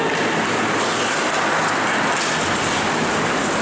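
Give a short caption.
Loud, steady noise of an ice hockey game in a rink, with no single sound standing out.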